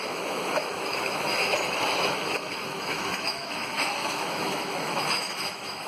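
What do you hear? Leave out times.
Liquor glass bottle washing machine running: a steady noisy wash of machine and water sound with many small clicks through it.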